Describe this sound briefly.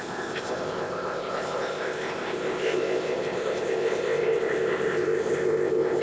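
Dallee sound units in G-gauge model diesel locomotives playing a diesel engine sound through their speakers as the train runs past.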